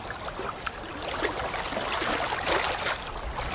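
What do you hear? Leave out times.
Small waves on a wide river lapping and splashing.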